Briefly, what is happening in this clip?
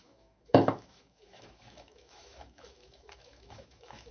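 Wire whisk stirring a thick flour batter full of snails in their shells in a metal pot: faint scraping and clicking.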